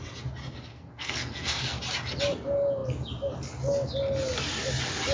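A dove cooing in repeated phrases, each a short note followed by a longer one that falls at the end, starting about two and a half seconds in. Before that comes a crinkling of packaging being handled.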